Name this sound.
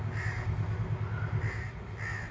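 bird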